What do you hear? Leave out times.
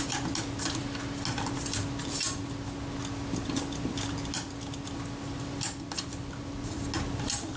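Irregular sharp clicks and light metallic clinks of the sheet-metal front plate and parts of a Rolleiflex Automat TLR camera body being handled and worked loose by hand. The clicks come in clusters, over a faint steady hum.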